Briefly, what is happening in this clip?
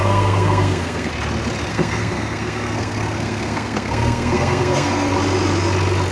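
JCB 3DX backhoe loader's diesel engine running.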